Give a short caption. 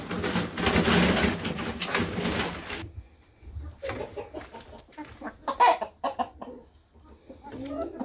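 Domestic pigeons and chickens feeding together, with pecking and scuffling around the grain and clucking.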